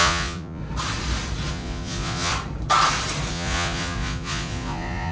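Hand trowel scraping and spreading wet cement across a floor patch, in a few long scraping strokes, the loudest starting about three seconds in.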